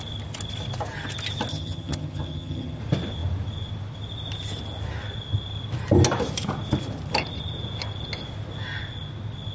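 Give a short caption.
Plastic engine wiring-harness connectors being unclipped and handled by gloved hands: scattered sharp clicks and knocks.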